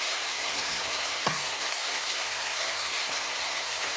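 Chopped onions and tomatoes frying in oil in a kadai, a steady sizzle, with one light tap about one and a half seconds in.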